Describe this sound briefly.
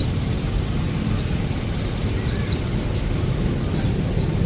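Outdoor background.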